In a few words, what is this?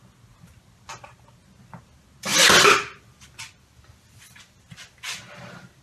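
nail gun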